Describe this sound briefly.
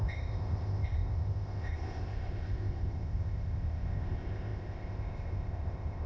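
Passenger train running in on the near track.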